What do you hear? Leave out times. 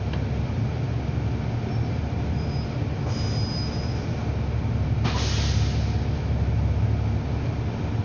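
Cabin sound aboard a NABI 416.15 transit bus with its Cummins ISL9 inline-six diesel running, a steady drone of engine and road noise.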